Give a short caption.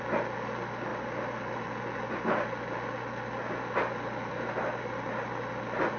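Handheld gas torch on a yellow fuel cylinder burning with a steady hiss as glass rods are heated in its flame.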